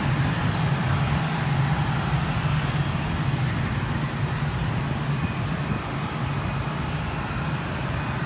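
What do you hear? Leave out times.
Twin jet engines of a Swiss Air Force F/A-18 Hornet fighter running at low taxi power.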